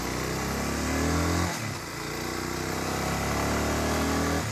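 Motorcycle engine accelerating through the gears: the pitch rises, drops at a gear change about two seconds in, then rises again until another shift near the end.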